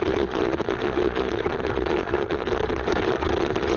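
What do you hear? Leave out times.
Hail pelting the car's roof and windshield, a dense, steady clatter of small impacts, over the rumble of the car driving, heard inside the cabin.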